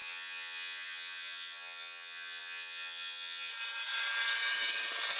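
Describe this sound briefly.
Nitro-engined Raptor radio-controlled helicopter in flight: a high engine-and-rotor whine that rises and falls in pitch with throttle and distance. It is faint while the helicopter is far off.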